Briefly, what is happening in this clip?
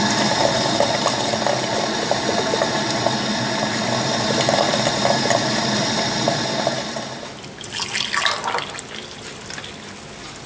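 Technivorm Moccamaster drip coffee maker brewing: a steady watery running and bubbling as hot water passes through and coffee streams into the glass carafe.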